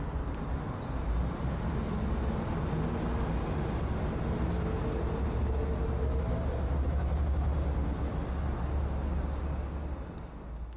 Lithuania, Vilnius, birds in citys cacophony
I just wonder how little birdies can live in this machine hell. Recorded at the centre of capital, amongst the pillars of operahouse
10 February 2011, 13:30